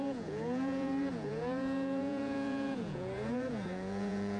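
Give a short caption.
Arctic Cat snowmobile engine being ridden through deep powder, revving up and down over and over.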